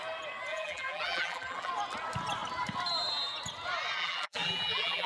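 Sounds of an indoor volleyball rally: the ball struck a few times, with shoes on the hard court and players calling out. The sound cuts out for a moment about four and a half seconds in.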